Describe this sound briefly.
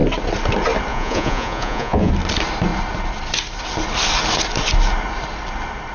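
A cardboard toy box and a paper booklet are handled and set down on a tabletop.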